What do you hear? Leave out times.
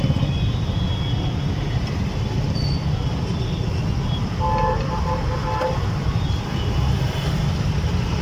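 Passing road traffic.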